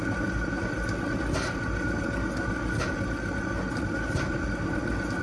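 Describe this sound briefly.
Chicago Pneumatic 100 hp two-stroke semi-diesel engine, started on compressed air and running slowly.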